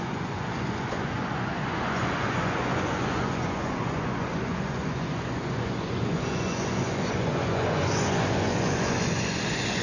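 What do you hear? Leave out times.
Electric motor of a radio-controlled motorcycle whining up and down in pitch as it speeds up and slows on asphalt, over steady road traffic noise.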